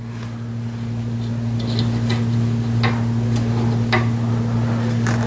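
A steady low hum runs throughout and slowly grows louder, with a few separate light clicks and taps of small metal parts being handled, about four in all, spread over the middle of the stretch.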